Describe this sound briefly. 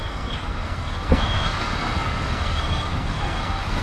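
Steady low rumble of a motor vehicle, with short high-pitched tones coming and going.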